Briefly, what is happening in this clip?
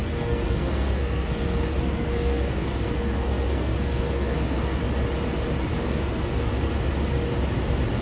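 Automatic car wash machinery heard from inside the car cabin: a loud, steady rumble with a constant hum.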